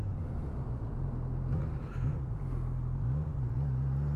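Honda CB1000R's inline-four engine running under way, its pitch rising and dipping with the throttle, over a steady rushing noise.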